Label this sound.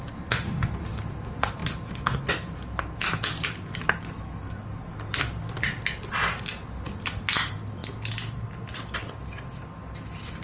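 repair tools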